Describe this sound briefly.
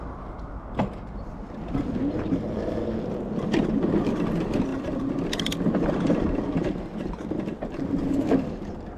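Sondors Madmods electric bike under way, its motor whine rising steadily in pitch as it picks up speed, over tyre and wind rumble that grows louder. A few sharp clicks and knocks cut in here and there.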